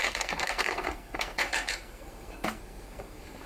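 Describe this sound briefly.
Wire whisk stirring batter in a glass bowl: a dense run of rapid clicks of the wires against the glass.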